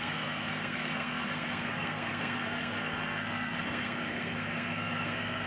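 DAF XF truck's diesel engine running steadily under heavy load as it pulls a loaded semi-trailer through loose dirt, its drive wheels throwing up soil. A steady low drone with no change in pitch.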